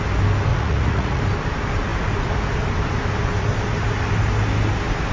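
Steady low rumble under a constant hiss of background noise, with no distinct events.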